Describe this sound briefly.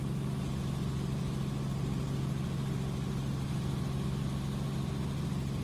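Helicopter engine and rotors heard from inside the cabin in steady flight: a loud, unchanging drone with a deep hum that holds throughout.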